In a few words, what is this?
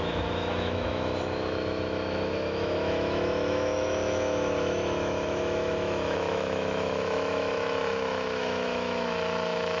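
diesel truck engine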